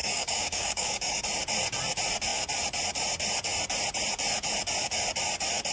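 Spirit box sweeping through radio channels: a steady hiss of static broken by short dropouts about five times a second as it jumps from channel to channel.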